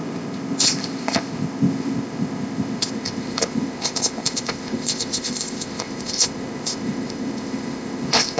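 Trading cards in plastic sleeves and top-loaders being handled and sorted, making many light slides and clicks of plastic, with two sharper knocks about eight seconds in.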